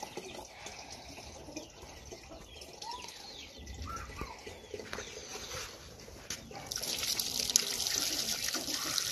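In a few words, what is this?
water jet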